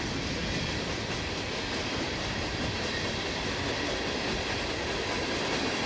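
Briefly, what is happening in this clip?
Empty ballast hopper cars of a freight train rolling steadily past on the track: a continuous rumble of wheels on rail with a run of light wheel clicks.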